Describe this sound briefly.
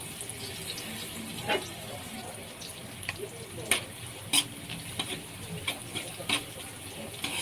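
Metal ladle scraping and knocking against a wok as sliced onions and garlic sauté with a light sizzle.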